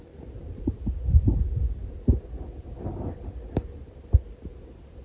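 Irregular low thuds and several sharp clicks, the loudest about one and a half seconds in.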